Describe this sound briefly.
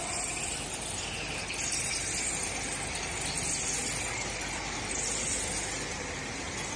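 Continuous biochar carbonization machine running in the plant.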